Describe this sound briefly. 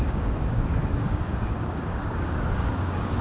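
Outdoor city street ambience.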